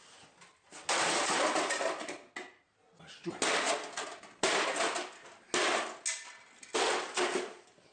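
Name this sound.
hammer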